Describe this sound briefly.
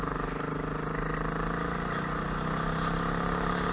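Trail motorcycle engine running at low riding speed, its note rising and falling with the throttle.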